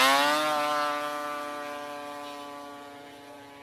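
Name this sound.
snowmobile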